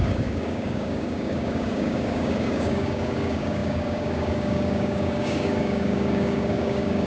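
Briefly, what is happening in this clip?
Double action scrap press humming steadily as its motor runs, with loud metallic clanks at irregular intervals as sheet-metal strips are handled and loaded into the press chamber.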